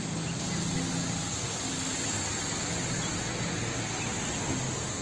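Diesel engine of a MAN tanker truck running steadily as the truck drives past, over a constant hiss of road traffic.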